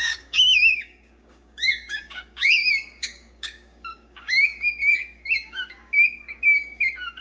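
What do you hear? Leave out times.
Cockatiel singing: a steady stream of short chirps and whistled notes.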